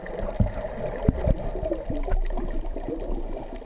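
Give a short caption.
Muffled underwater water noise picked up by a camera in its housing.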